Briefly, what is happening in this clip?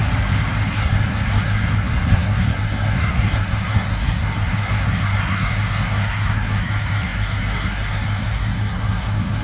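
Diesel farm tractor running steadily under load, pulling a Vermeer round baler through windrows of hay.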